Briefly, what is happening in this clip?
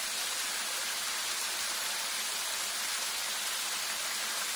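Small waterfall, several thin streams spilling over a rock wall and splashing into a shallow pool: a steady, unbroken hiss of falling water.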